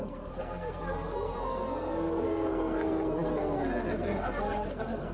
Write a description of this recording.
25.02.2009 0:15 mitternächtliche rituelle öffentliche verbrennung des nubbels in der bismarckstr., damit endet der karneval / ritual public burning of the nubbel at midnight, end of carnival.